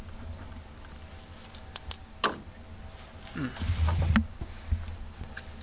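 Scattered light clicks and clinks of small things being handled at the engine bay, over a low steady rumble.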